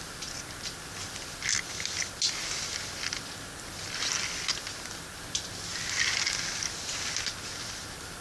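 Plastic Transformers toy figures, a Tarn tank and an Optimus Prime truck, handled and shifted on a cloth: faint scattered plastic clicks with short soft rustles.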